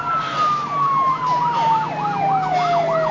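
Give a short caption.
Police car sirens, several overlapping: long wails that rise and fall slowly.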